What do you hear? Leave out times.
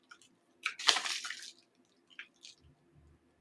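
Sticker-pack wrapping crinkling and rustling as it is handled and opened.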